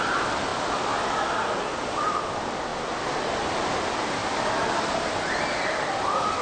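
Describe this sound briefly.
Fast water in a water-park wild-water channel, rushing and churning steadily as people ride down it in inflatable rings, with faint voices mixed in.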